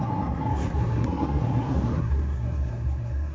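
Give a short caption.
Steady low rumble of road traffic.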